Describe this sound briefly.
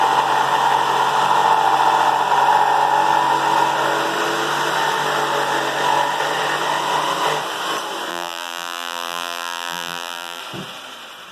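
Corded jigsaw running steadily while cutting a curve through a wooden board.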